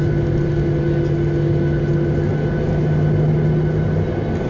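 Boeing 737-800's CFM56 turbofan engines running, heard inside the passenger cabin as the airliner rolls along the runway: a steady rumble with a few held tones, one of which drops away about halfway through.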